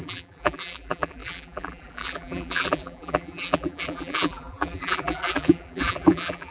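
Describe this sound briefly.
Ratchet wrench clicking as it undoes a Torx T30 bolt on a mass air flow sensor housing.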